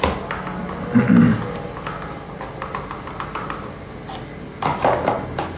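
Phillips screwdriver turning screws out of a plastic fan-heater casing: small clicks and scraping of metal on plastic, with a louder run of clicks and scraping about four and a half seconds in.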